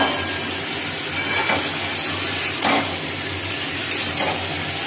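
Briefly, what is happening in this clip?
Leafy greens and potato sizzling in oil in a wok.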